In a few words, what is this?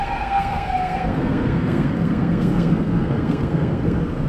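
whistle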